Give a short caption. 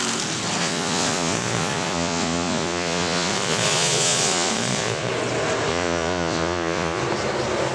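A field of dirt-track race cars running laps, their engines rising and falling in pitch as they go around.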